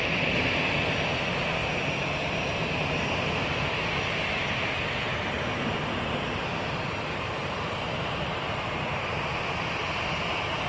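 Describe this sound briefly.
Airbus A321 twin jet engines at high power on the takeoff run: a steady jet noise with a strong hiss that swells and eases several times.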